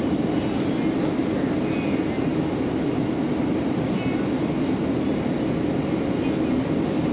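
Boeing 737-700's CFM56-7B turbofan engines and rushing airflow heard inside the cabin during the climb after takeoff: a steady, even noise.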